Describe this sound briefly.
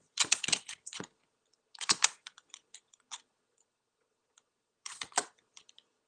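Computer keyboard keystrokes.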